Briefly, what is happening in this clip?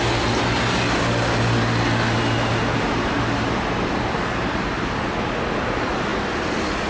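Twin jet engines of a Boeing 737 freighter on its takeoff run: a steady low rumble.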